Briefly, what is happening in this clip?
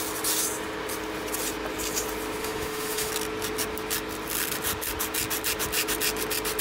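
A 400-grit sanding sponge is rubbed over a small wooden wheel hub in runs of quick, short, scratchy strokes, with a faint steady hum underneath.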